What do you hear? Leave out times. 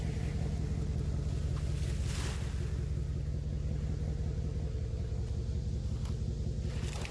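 Pickup truck engine idling with a steady low hum, while dry palm fronds and debris are handled, giving occasional rustles, scrapes and knocks.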